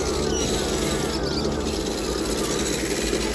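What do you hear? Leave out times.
Electric motors and gear drivetrains of scale RC crawler trucks running with a steady hum as they creep over a log.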